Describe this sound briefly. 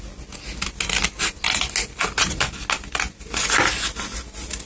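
Scissors snipping through paper in irregular cuts, with paper rustling and handling noises between the snips.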